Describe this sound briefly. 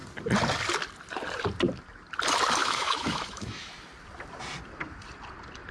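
A hooked bass thrashing and splashing at the water's surface beside a small boat, in several irregular splashes.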